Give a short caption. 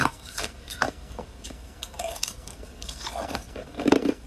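Crushed ice being bitten and chewed, close up.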